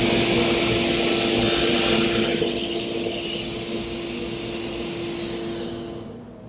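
Felder table saw with a 60-tooth, 250 mm crosscut blade running with a steady hum and hiss while it cuts a thin strip off a laminated chipboard panel. The blade is set only slightly above the board. The sound drops off in the second half, and the hum stops near the end.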